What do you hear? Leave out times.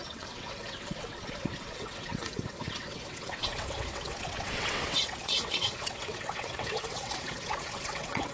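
Water trickling, with scattered small knocks and clicks.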